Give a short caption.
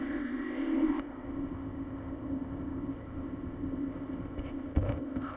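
FPT LEM 935 bed-type milling machine running under power with a steady mechanical hum as its milling head travels.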